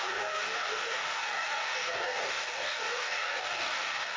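Handheld hair dryer blowing steadily while drying a client's long hair.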